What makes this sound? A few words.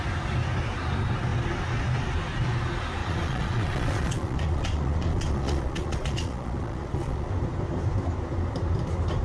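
blowtorch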